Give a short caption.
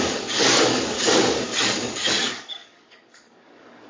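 1977 Honda CB750's air-cooled inline-four being cranked on its electric starter for a cold start after ten years of sitting.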